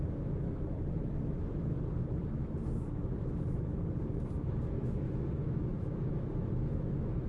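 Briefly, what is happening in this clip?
Steady in-cabin drone of a Volkswagen Passat with a 1.5 TSI petrol engine cruising at motorway speed: mostly road and tyre noise with a low engine hum underneath.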